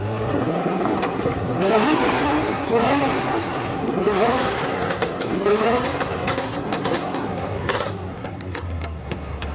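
Car engine running with a T-56 Magnum manual transmission spinning the drivetrain while the car is up in the air. Its pitch rises and falls repeatedly as the sequential shifter is run through the gears, with a few sharp clicks about eight seconds in.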